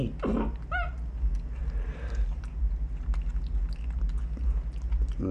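Black-capped capuchin monkey eating: two short vocal sounds at the start, then a brief high-pitched squeak about half a second in, followed by quiet eating and handling clicks.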